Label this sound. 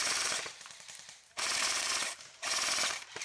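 airsoft rifle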